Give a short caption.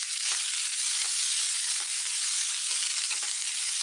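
Sliced onion and meat sizzling in hot oil in a stainless-steel frying pan, stirred with wooden chopsticks that tap against the pan.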